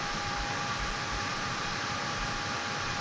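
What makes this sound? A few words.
microphone hiss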